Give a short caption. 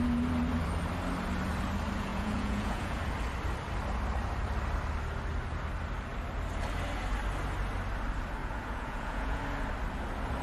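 Busy street traffic at an intersection: a steady low rumble of engines and tyres, with cars passing close by in swells.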